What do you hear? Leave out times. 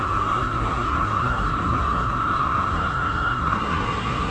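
Steady wind and road noise while riding a Sur-Ron electric dirt bike: a constant hiss over a low rumble.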